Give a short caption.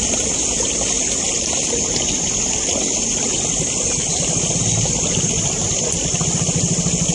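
Steady trickling and flowing of water in a small ditch, an even hiss with no breaks.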